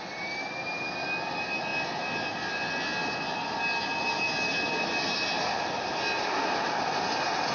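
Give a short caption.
Twin jet engines of an Airbus A319 spooling up on the runway.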